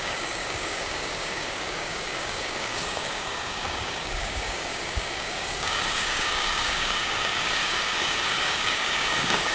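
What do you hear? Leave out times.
Steady hissing sizzle of lamb deep-frying in hot ghee over a wood fire.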